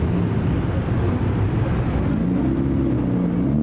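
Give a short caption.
Cars driving past on the street, their engines revving and accelerating, the engine note rising and falling in pitch several times.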